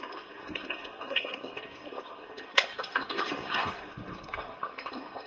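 Goat intestines in thick masala bubbling and sizzling as they are stir-fried in a metal pressure-cooker pot, with a slotted metal spoon scraping and clinking against the pot. One sharper clink comes about three seconds in.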